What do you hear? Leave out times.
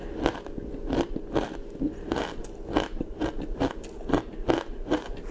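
Close-miked crunching of a mouthful of matcha shaved ice being chewed.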